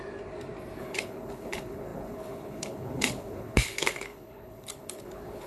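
Spring-loaded crocodile clips of a handheld battery tester clicking and clacking as they are handled and clamped onto a battery's metal terminals: a scatter of sharp clicks, the loudest about three and a half seconds in, over a faint steady hum.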